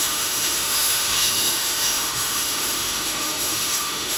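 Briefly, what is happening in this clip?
Sawmill band saw blade ripping lengthwise through an old, very hard coconut-palm log, a steady high hiss of sawing.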